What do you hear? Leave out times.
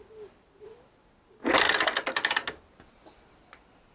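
A small motorcycle engine being cranked over by its electric starter.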